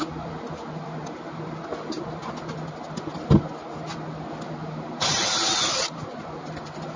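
A heavy wooden bowl blank handled on a workbench: light clicks and scrapes, and one heavy thump about three and a half seconds in as the blank is set down. A steady low hum runs under it, and a short hiss lasting about a second follows shortly after the thump.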